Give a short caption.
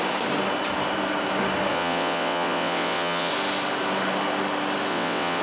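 SGO-1250 corner-forming machine running with a steady hum from its hydraulic drive. It is broken by a few sharp metallic knocks and short scrapes as the sheet-metal blank is pressed and handled.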